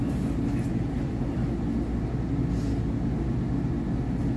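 SEPTA Market-Frankford Line train moving slowly along the track, heard from inside the front car: a steady low rumble of the car's motors and wheels on the rails.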